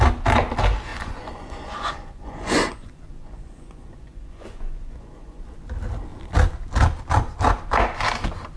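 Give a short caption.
Kitchen knife cutting the rind off a whole pineapple on a wooden cutting board: clusters of short cutting strokes separated by pauses.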